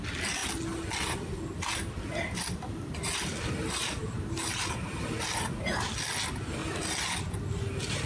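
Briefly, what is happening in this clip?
Hands scraping and scooping loose sand into plastic toy dump trucks.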